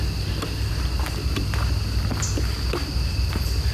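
A steady high-pitched insect chorus, with footsteps on dry leaf litter about once a second.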